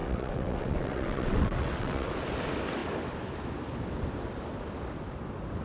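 Small surf waves washing and foaming in the shallows right around the camera, a steady rush of water, with wind buffeting the microphone.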